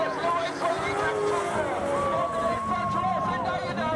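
Several speedway sidecar engines racing together, their pitches sliding up and down and overlapping as the outfits power through a bend.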